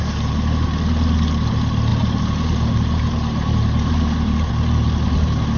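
Bass boat's outboard engine running, a steady low drone with no change in speed.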